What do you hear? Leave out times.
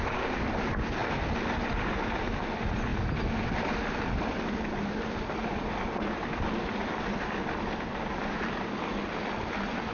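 Wind buffeting the microphone of a camera on a moving enduro e-bike, a heavy, steady rumble with small scattered knocks from riding the trail.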